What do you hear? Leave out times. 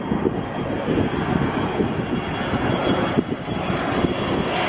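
Business jet's twin turbofan engines at takeoff power through the takeoff roll and lift-off: a loud steady rush of engine noise with a thin high whine.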